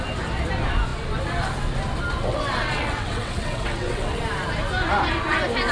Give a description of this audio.
Walking in the traditional market, lunar New Year, traffic sound, vendors peddling, Binaural recordings, Sony PCM D100+ Soundman OKM II